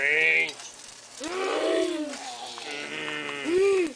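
Wordless, drawn-out vocal moans from people playing zombies: about four wavering calls, one after another.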